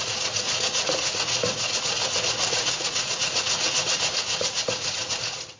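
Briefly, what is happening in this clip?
Crushed charcoal pieces rattling against a wire-mesh sieve and the sides of a clay flower pot as the pot stack is shaken to sort the coal by size.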